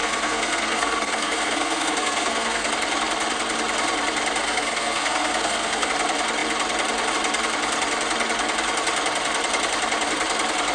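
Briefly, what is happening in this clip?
8mm film projector running, its film-transport mechanism making a steady, rapid mechanical clatter.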